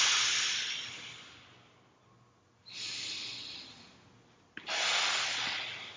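A man breathing deeply while he holds a stretch: three long, hissing breaths, the first the loudest, each fading out.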